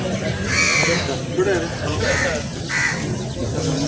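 A bird gives three short calls, about a second in, past the middle, and near the end, over faint distant voices.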